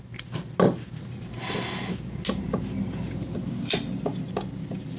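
Cold Steel AD10 folding knife handled and worked in the hand: three sharp metallic clicks about a second and a half apart, with lighter ticks and a brief rustle between them. No rattle is heard; the reassembled knife with reversed pins is solid.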